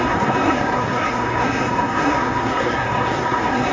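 Large electric meat grinder running steadily, forcing beef through its coarse grinding plate on a second grind. Its motor gives a constant drone with a steady high whine.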